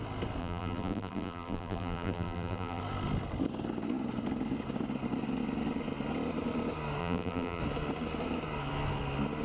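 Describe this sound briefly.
A KTM 250SX two-stroke dirt bike engine under way.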